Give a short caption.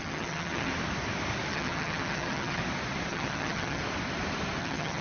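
A river in flood rushing past as a steady, loud torrent of churning brown floodwater.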